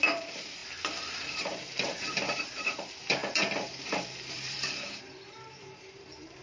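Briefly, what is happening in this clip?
Onion and spice masala with turmeric sizzling in oil while a spatula stirs and scrapes it, with several sharp knocks of the spatula against the pot.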